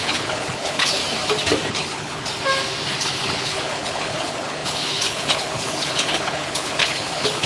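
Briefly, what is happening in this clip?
Automatic single-roll toilet paper packing machine running: a steady mechanical hum with frequent clicks and clatter, and now and then a hiss.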